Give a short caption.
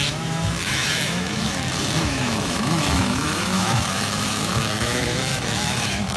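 Several dirt bike engines revving over one another, their pitch rising and falling as the riders work the throttle.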